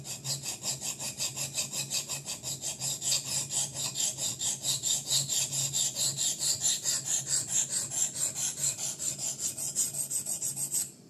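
A folding knife's 154CM steel blade stroked rapidly back and forth across a wet DMT Extra Coarse diamond sharpening plate, a rhythmic rasping scrape at about four to five strokes a second that stops abruptly near the end. This is the coarse grinding stage, the plate taking off a lot of metal.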